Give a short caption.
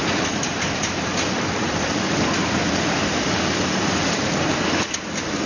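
Demolition excavator running, with its hydraulic crusher jaw breaking into a concrete building.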